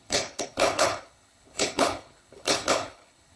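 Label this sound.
background punch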